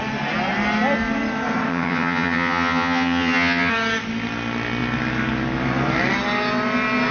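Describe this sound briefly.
Several small racing scooter engines revving out and passing along the track, their pitches rising and falling over one another as they change speed, over a steady low drone.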